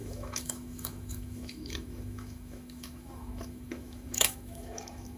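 Close-up chewing of crunchy food, with a string of sharp crunches. The loudest crunch comes about four seconds in. A steady low hum runs underneath.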